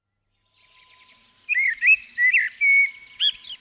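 A songbird singing a run of clear, gliding whistled notes, starting after about a second and a half of silence, with fainter, higher twittering from other birds behind it.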